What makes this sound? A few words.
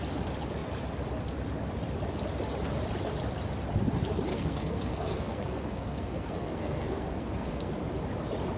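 bow wave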